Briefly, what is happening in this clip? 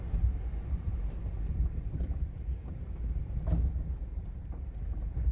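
Steady low rumble of outdoor street noise.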